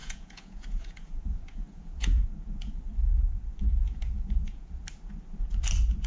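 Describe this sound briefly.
Irregular small metal clicks and rattles from a Walther P22 pistol's slide and frame being handled and fitted together, over dull handling bumps.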